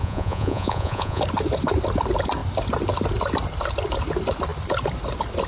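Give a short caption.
A Weimaraner drinking from a running drinking fountain: quick wet laps and gulps at the stream over the steady splash of water into the steel basin.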